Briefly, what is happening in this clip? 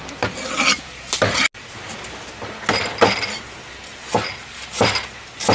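A cleaver chopping ginger root on a thick wooden chopping block: about a dozen single knocks of the blade on the wood.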